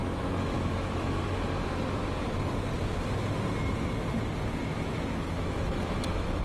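Motorcycle running steadily while being ridden, its low engine drone mixed with wind and road noise.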